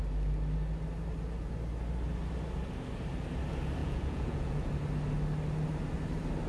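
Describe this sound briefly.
Engine and road noise of a 1-ton refrigerated box truck on the move: a steady low engine drone over tyre and road noise.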